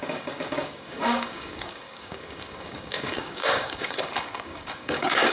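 Knife cutting through the stem ends of savoy cabbage leaves on a plastic cutting board, and leaves being pulled off the head: a few sharp cracks and crunches, the loudest a cluster of crackling near the end.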